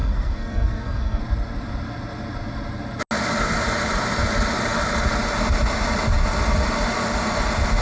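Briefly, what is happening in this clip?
Stainless-steel electric water pump running steadily with a constant motor hum.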